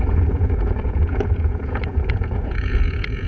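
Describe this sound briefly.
Riding noise from a single-speed cyclocross bike at race pace: a steady heavy low rumble of wind and ground on the microphone.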